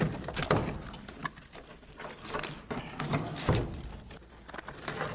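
Irregular knocks, scraping and crackling as gloved hands pry and pull burnt battery remains and debris out of a fire-damaged car engine bay, with a few sharper clunks among them.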